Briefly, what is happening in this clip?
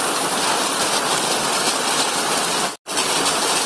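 A small stream cascading over rocks, a steady rush of white water.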